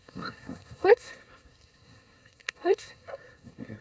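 Border collie giving three short, sharp barks that rise in pitch, at pigs it is herding, with softer pig grunting between the barks.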